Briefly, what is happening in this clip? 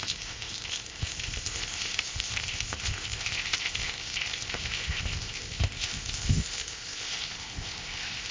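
Beef liver frying in hot rendered fat in a wide open pan, a dense sizzle with constant fine crackling.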